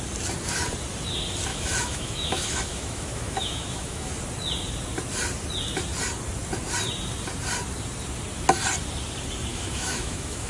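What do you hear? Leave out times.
Knife slicing a tomato on a wooden cutting board.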